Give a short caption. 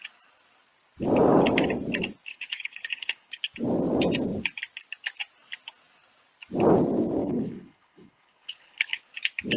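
Typing on a computer keyboard: quick runs of keystroke clicks as a line of text is typed.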